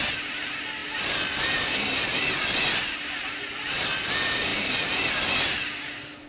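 Lego Technic gear train driven by Lego Mindstorms NXT motors, whirring and grinding as the lift raises and lowers a model car. The whine swells and eases three times, then stops near the end.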